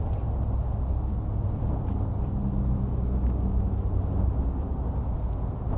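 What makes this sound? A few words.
traffic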